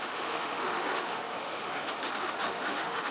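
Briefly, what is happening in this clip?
CSX rock train's open-top hopper cars rolling past, a steady rolling noise with frequent clacks of the wheels over the rail joints.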